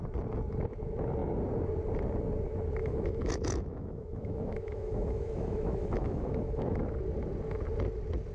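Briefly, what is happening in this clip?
Riding noise picked up by a camera on a moving bicycle.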